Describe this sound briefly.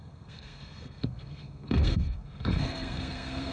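Electric power-window motor of a 2013 Ford Mustang driving the door glass while its one-touch function is reset, running with a steady hum in several stretches.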